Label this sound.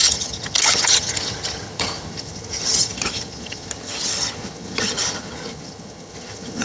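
pack wrapper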